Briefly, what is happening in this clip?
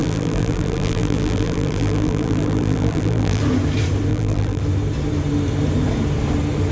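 SNCF CC 6558, a CC 6500-class electric locomotive, pulling out with its coaches and passing close by: a steady hum over a rumble, with a few sharp clicks from the wheels on the track.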